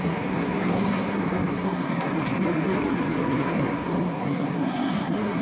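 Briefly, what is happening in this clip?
Steady engine and road noise inside a moving bus.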